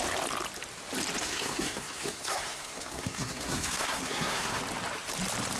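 Rain falling with water splashing and sloshing: a steady wash broken by several sudden splashes.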